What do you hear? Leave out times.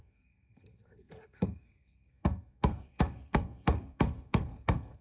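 Hammer striking a punch against the fuel-pump module's lock ring on a truck fuel tank.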